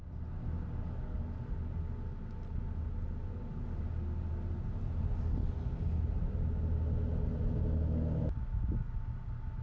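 A motor vehicle's engine runs with a steady low hum over wind rumble on the microphone. The engine hum cuts off suddenly about eight and a half seconds in, leaving the wind rumble.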